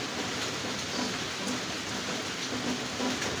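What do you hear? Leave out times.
Heavy rain falling on tree leaves and grass: a steady hiss with many individual drops ticking through it.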